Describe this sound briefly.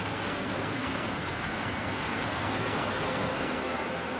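Keikyu 2100-series electric train running past along the platform: a steady noise of wheels on rails and running gear.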